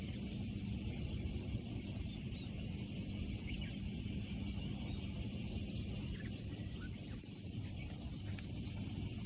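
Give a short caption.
A steady, high-pitched chorus of insects buzzing in the trees.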